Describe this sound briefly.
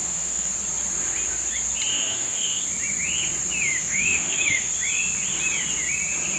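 Outdoor forest ambience: a steady, high-pitched insect drone.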